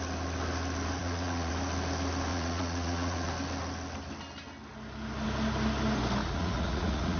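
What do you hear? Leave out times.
Geothermal borehole drilling rig running steadily: a constant engine hum under a broad hiss.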